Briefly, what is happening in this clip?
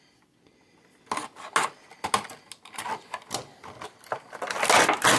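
Stiff clear plastic clamshell packaging crackling and clicking in rapid, irregular runs as it is handled and opened around a machete.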